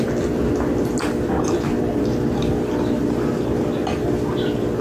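Close-up wet chewing and lip-smacking of sticky, gelatinous braised pork hock (adobong pata), with sharp wet clicks now and then, the loudest about a second in. A steady low hum runs underneath.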